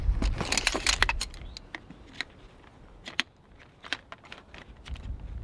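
Metal-like clicking and rattling of a folding camp chair's jointed pole frame being pulled out and unfolded by hand. There is a dense burst of clatter about a second in, then scattered single clicks as the legs are spread and seated in their hub.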